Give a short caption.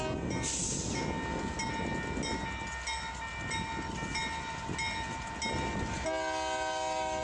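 Diesel freight locomotive horn sounding a multi-note chord in four blasts for a grade crossing.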